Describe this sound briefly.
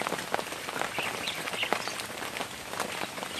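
Steady rain falling, with many separate drops hitting close by as sharp ticks.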